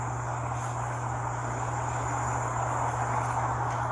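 Steady outdoor background noise with a constant low hum and a thin, steady high tone running through it.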